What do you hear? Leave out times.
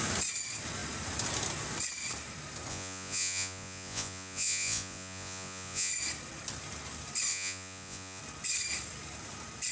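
Meat band saw running steadily while slicing a beef short loin into porterhouse and T-bone steaks.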